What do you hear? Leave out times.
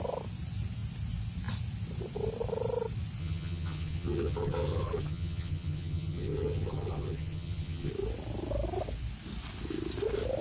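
Domestic cat purring steadily while being stroked, a contented purr.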